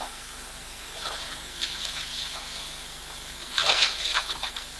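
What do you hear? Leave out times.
Water trickling and splashing as African elephants drink at a waterhole, their trunks dipping into and drawing from the shallow water.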